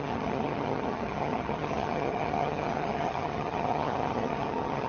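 Tokyo Metro 15000 series subway train running at speed through a tunnel, heard from inside the passenger car: a steady rumble of wheels on rail with a faint motor whine over it.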